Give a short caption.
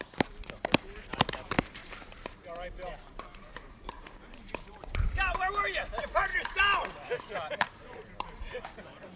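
Pickleball paddles hitting a plastic ball during a doubles rally: a string of sharp pops at irregular spacing.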